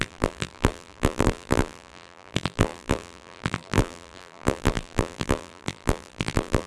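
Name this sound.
fireworks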